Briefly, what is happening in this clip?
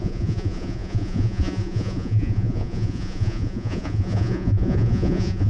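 JR West 521 series electric train running along a station platform, heard from inside its front cab: a steady low hum with scattered clicks.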